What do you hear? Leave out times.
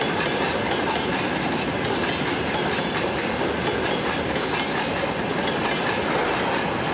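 Freight train of open-top gondola wagons and tank cars rolling past, a steady loud rumble of steel wheels on the rails with the clickety-clack of the bogies passing over rail joints.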